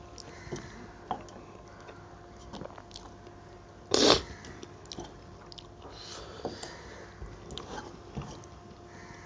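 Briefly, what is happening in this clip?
Eating sounds of rice and dal eaten by hand from a steel plate: soft chewing and mouth clicks, and fingers mixing the rice.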